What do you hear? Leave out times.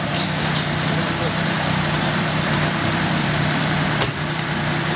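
Fire apparatus diesel engines running steadily under load to drive the aerial ladder and the pumps feeding the water streams.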